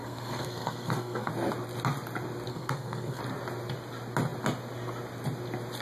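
Scattered light clicks and taps of a Holley 600 carburetor body being handled and turned on the bench, with sharper knocks about one and a half, two and a half and four seconds in, over a faint steady hum.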